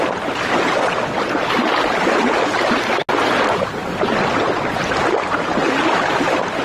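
Water washing and splashing against an inflatable dinghy's hull, a steady hiss that swells and eases every second or so. It cuts out briefly a little past halfway.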